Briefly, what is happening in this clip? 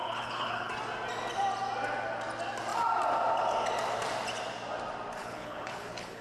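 Badminton rackets striking a shuttlecock during rallies in a large echoing hall: sharp cracks at irregular intervals.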